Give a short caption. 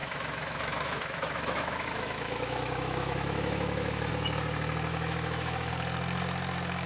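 Escort tractor's diesel engine running steadily under load while pulling a disc harrow.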